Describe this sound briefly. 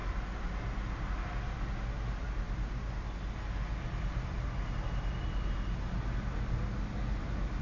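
Steady low rumble of background noise with a light hiss, and a few faint, brief high tones coming and going.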